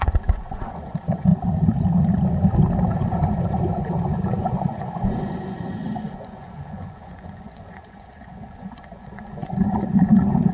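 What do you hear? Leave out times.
Scuba divers' breathing heard underwater through a camera housing.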